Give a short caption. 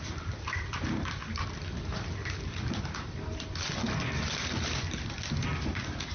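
Maltese puppies playing, with small yips and whimpers over the scuffle of paws and a fabric play tunnel.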